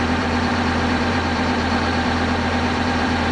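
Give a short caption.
Kubota B7100 tractor's three-cylinder diesel engine running steadily, turning a NorthStar PTO generator that is loaded by battery chargers. The tractor's speed holds even throughout.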